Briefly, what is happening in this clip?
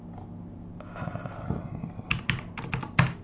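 Keystrokes and clicks on a computer keyboard: a few faint taps, a short rustle.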